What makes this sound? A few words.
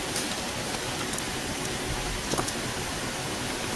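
screwdriver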